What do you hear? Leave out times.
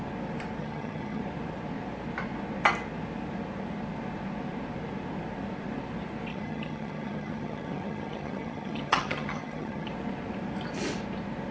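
Close-up eating sounds: wet chewing and mouth noises.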